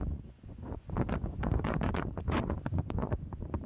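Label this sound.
wind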